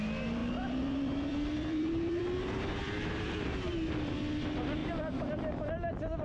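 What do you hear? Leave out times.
Kawasaki Ninja 300 parallel-twin engine accelerating hard.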